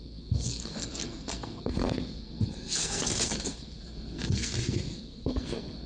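Paper and cardstock crafts being handled: irregular rustling with several sharp clicks and taps, busiest in the middle.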